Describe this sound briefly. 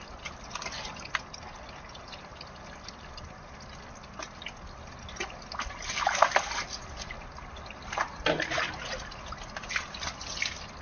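Water splashing in short bursts, several times, as a pet crow bathes in a basin of water, over a steady trickle of water running into a metal basin.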